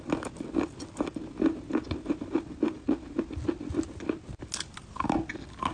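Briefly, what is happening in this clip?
Close-up crunching and chewing of a chunk of soft edible clay.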